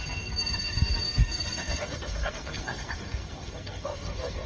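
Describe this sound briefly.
Dogs panting softly.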